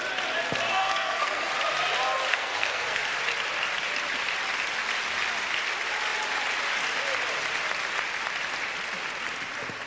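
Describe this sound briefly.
Church congregation applauding and cheering after a baptism by full immersion, with scattered shouts over the clapping.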